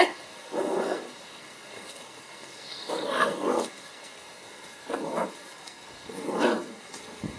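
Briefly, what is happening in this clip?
Boxer puppy barking at its own reflection in a mirror.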